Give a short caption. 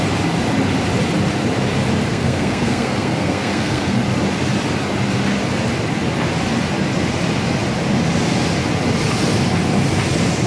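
A sheet-fed offset printing press with a UV drip-off coating unit running at production speed.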